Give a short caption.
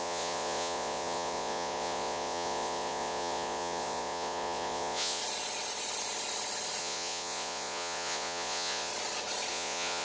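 Everlast PowerPlasma 60 plasma cutter's machine torch cutting metal sheet on a CNC table: a loud, steady hiss of the cutting arc over a steady machine hum.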